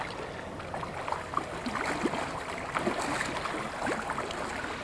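Farmed salmon churning and splashing at the surface of a fish-farm pen as they are fed: many small, irregular splashes over sloshing water.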